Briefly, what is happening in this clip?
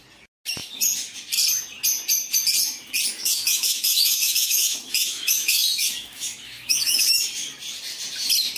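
A cageful of small birds chirping and twittering together in rapid, high-pitched bouts.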